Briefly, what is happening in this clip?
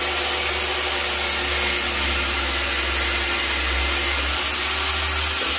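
Corded electric drill running steadily as it bores a screw hole down through a deer's skull cap into the wood of the form.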